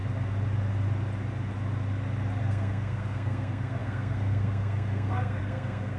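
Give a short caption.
An engine running steadily at idle, a constant low drone, with people's voices indistinct in the background.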